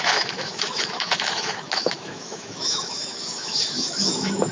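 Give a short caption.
Chunks of dry grey clay being picked through and shuffled by hand in a metal bowl: faint dry clicking and scraping in several bursts.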